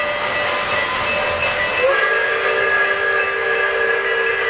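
O-gauge model train running on three-rail track with a steady hiss and rumble. About two seconds in, its sound system blows a whistle of several notes at once. The whistle slides up briefly, then holds for about three seconds.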